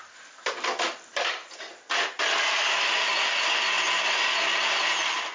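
Electric blender's small mill jar grinding ginger and garlic to paste. A few clicks and knocks as the jar is fitted, then the motor starts about halfway in and runs loud and steady with a slightly wavering whine, stopping just before the end.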